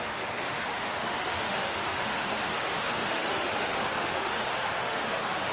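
Steady rushing outdoor noise with a low, even engine hum beneath it, from a motorboat running on the river.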